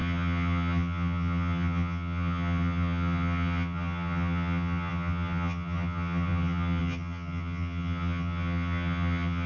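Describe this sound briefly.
Motorcycle engine running steadily on the move, its note shifting up and down a few times as the speed changes on a winding downhill road.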